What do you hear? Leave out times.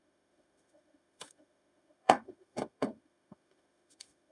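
A partly disassembled Kiev-17 camera body being handled and turned over, with scattered sharp clicks and knocks of its metal parts.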